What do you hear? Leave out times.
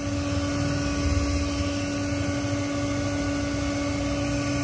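Aldo snail-type centrifugal blower with a non-capacitor motor running steadily: a constant motor hum over a strong rush of air from the fan, blowing hard.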